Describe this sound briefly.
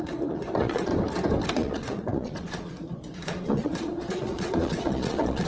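Electric sewing machine stitching through the folded cotton fabric end of a dog collar, needle running in a fast, even rhythm.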